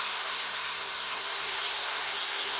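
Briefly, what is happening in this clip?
Electric hedge trimmer running steadily, its reciprocating blades clipping the top of a dense hedge.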